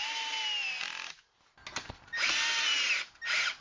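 Milwaukee 12-volt cordless drill driver driving a bolt through a tent-frame fitting: two runs of about a second each, the motor's whine dipping slightly in pitch toward the end of each run, then a brief blip of the trigger.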